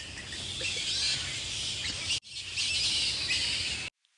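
A flock of bats squeaking and screeching in a dense, high chatter. It has a brief break about halfway through and cuts off suddenly just after four seconds.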